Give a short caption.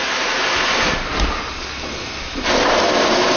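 Hiss of compressed air.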